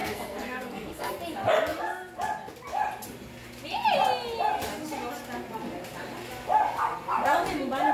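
People talking, with a dog barking repeatedly in short yaps.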